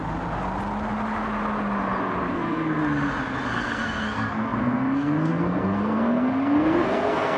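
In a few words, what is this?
car engine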